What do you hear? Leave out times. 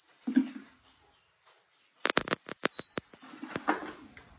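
Grass stalks being pushed into a wire-mesh cage.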